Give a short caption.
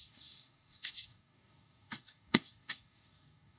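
Long-handled digging spade being driven into dry, hard soil, about eight short, sharp chopping strikes at an uneven pace.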